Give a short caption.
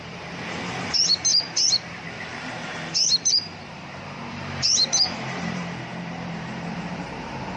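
Male Van Hasselt's sunbird (kolibri ninja) calling.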